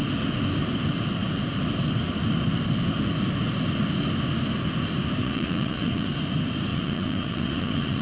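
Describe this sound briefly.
Steady, unchanging outdoor noise picked up by the nest camera's microphone: a low rumble, with a continuous high-pitched whine over it. No eagle calls.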